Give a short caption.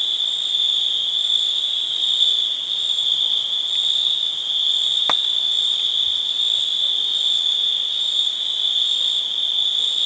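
Steady night chorus of crickets trilling.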